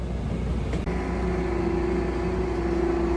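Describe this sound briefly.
Steady low rumble of a ferry's engines.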